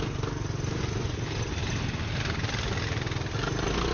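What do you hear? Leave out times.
Small off-road vehicle engine (three-wheeler or ATV) running under varying throttle, the revs rising and falling, with some clatter and knocks.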